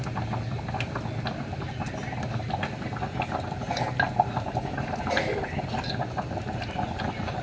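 Oil heating in an aluminium pot on a gas burner for a tadka: faint scattered ticks and crackles over a steady low hiss.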